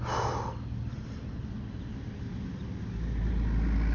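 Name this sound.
vehicle engine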